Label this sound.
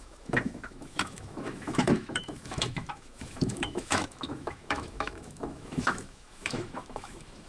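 prawn trap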